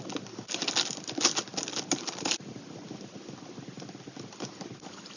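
Crumbly polymer clay being kneaded and broken between fingertips over baking paper: faint crackly ticks and rustling, busiest in the first two or three seconds, then a sparse scatter.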